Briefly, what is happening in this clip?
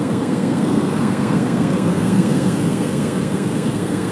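Automatic tunnel car wash working on the car, heard from inside the cabin: a steady, loud rushing rumble.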